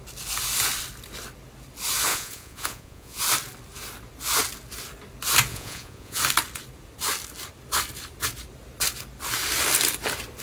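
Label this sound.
slime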